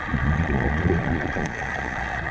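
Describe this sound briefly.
Airlift dredge working on the seabed, heard underwater: a steady hiss of air with irregular low, gurgling bubbling.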